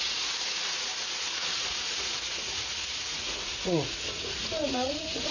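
Shallots, garlic, chilli and dried anchovies sizzling steadily in hot oil in a wok, stirred with a wooden spatula: the aromatics being fried until fragrant for fried rice. A voice comes in over the sizzle near the end.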